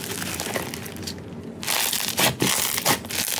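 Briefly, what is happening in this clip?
Hands squeezing, stretching and pressing slime, giving quick runs of crackles, pops and crunches; the slimes include a textured rainbow slime and one packed with small beads.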